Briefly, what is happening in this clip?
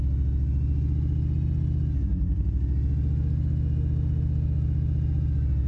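Four-wheel-drive engines running steadily under load during a mud recovery: a Jeep pulling a stuck Land Rover Discovery out on tow straps.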